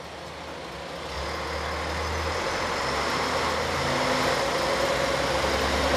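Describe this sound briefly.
JR Kyushu KiHa diesel railcar pulling away from the station, its diesel engine running and working harder as the train accelerates.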